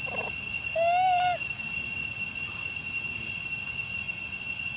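Steady, high-pitched insect chorus droning throughout, with one short call about a second in that rises slightly and then falls.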